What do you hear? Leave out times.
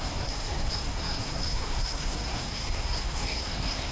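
Outdoor insect chorus.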